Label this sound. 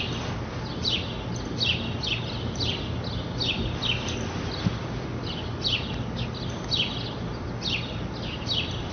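bird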